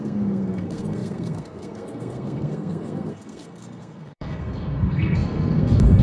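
Light metallic clicking and tapping as slag is knocked off a fresh steel weld bead with a metal rod. A little over four seconds in the sound cuts abruptly, and a louder low steady noise takes over.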